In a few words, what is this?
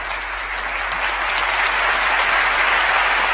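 audience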